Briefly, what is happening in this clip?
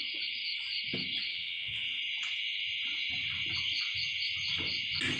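Steady, shrill insect chirring that pulses rapidly and never breaks.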